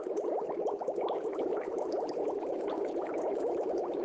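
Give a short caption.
Aquarium water bubbling steadily, a dense, even crackle of small bubbles.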